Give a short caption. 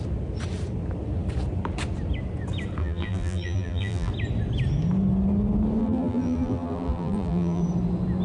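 A tennis ball being hit back and forth on an outdoor court.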